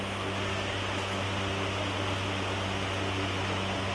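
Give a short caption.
A steady low hum with an even hiss over it, unchanging throughout.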